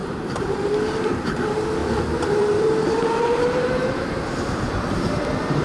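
Electric go-kart motor whining under acceleration, its pitch climbing slowly and steadily, over a steady rush of noise.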